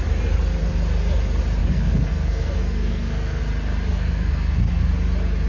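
An engine running steadily at a low idle-like pitch, a constant low rumble, with two dull thumps about one and a half seconds in and near the end.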